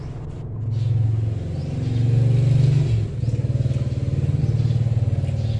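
An engine running with a low hum, swelling twice as if revved and dropping off sharply about three seconds in, then running steadily at an even idle.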